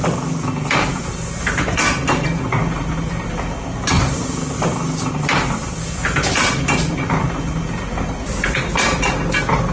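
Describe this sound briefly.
Motor-driven platen letterpress running through its print cycle.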